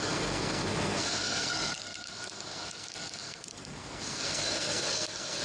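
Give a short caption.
CNC lathe turning a stainless steel bar.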